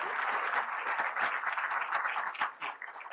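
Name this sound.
applause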